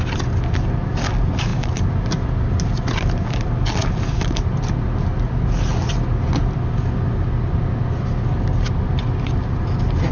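Trading cards being handled and flipped through: scattered soft clicks and rustles over a steady low hum.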